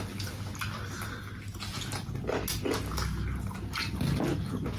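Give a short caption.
A person chewing a mouthful of rice and mutton curry.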